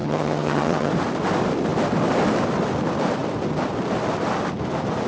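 Blizzard wind blowing hard across the microphone: a loud, steady rush of wind noise.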